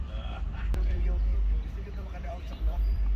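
Heavy, gusting wind rumble on the microphone, with faint distant voices and a single sharp knock about half a second in.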